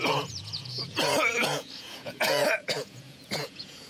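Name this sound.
cough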